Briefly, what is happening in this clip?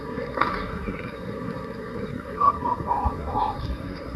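Honey bees of a swarm buzzing in a low, steady hum around a swarm box.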